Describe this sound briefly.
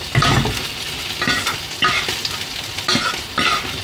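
Salmon fillet frying skin-side down in hot olive oil, a steady sizzle. Over it come a series of sharp knocks and thuds as a stainless steel saucepan of potato salad is lifted and tossed.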